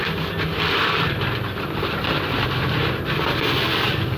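Bubble-wrap packaging rustling and crinkling as it is handled, with scattered small clicks; louder swells about a second in and again near the end.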